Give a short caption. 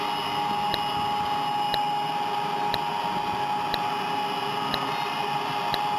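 AVG LP-60 electric band sawmill running and sawing lengthwise through a log: a steady whine from the electric drive and band blade, with a faint regular ticking.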